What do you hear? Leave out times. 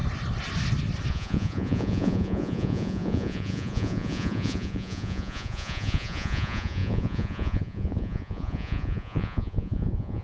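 Small model jet turbine of a radio-controlled King Cat sport jet flying overhead.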